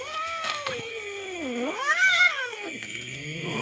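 A domestic cat yowling: one long drawn-out wavering meow of about three seconds that rises, dips, climbs to a high peak and falls away, then a second cry starting near the end. The cat is waiting to be fed at a pile of fish.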